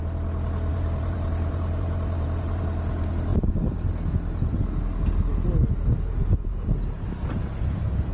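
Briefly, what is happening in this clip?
JCB 1CX backhoe loader's Perkins 404D four-cylinder diesel engine running, its pitch shifting as the machine manoeuvres and works its hydraulics.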